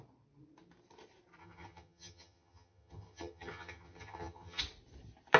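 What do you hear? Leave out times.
Hands working an earbud free of its black packaging insert: scattered clicks, scrapes and rustles of the packaging.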